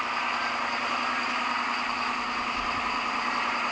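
Ford F-750's 6.7-litre Power Stroke V8 turbodiesel running steadily on high idle just after a cold start at about minus 35 degrees, with the turbo spooling. The oil is still at about minus 22 °C.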